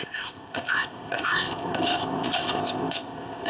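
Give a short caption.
A spoon scraping thick dosa batter out of a steel mixer-grinder jar into a bowl: irregular metal scrapes and clinks against the jar.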